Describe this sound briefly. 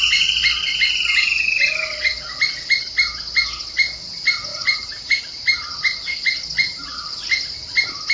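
Forest calls.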